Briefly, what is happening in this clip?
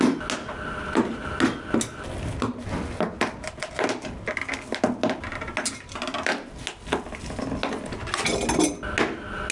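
Boot-repair hand tools on a leather work boot: repeated sharp clicks and knocks as the old nailed sole is pried and pulled off, over a faint steady hum.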